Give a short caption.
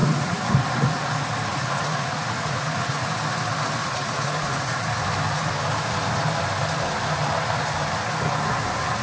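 Pork with onions and carrots frying in a cooking pot: a steady sizzle.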